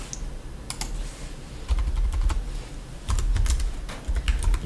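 Computer keyboard being typed on: a handful of separate keystroke clicks, spread out as a short word is entered, with dull low thumps under some of them.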